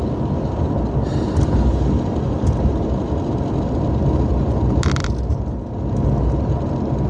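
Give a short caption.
Road and engine noise heard inside a moving car's cabin, a steady low rumble.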